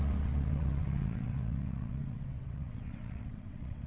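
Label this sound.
rumble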